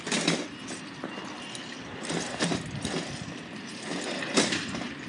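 Footsteps on a concrete sidewalk, a string of short irregular steps and scuffs.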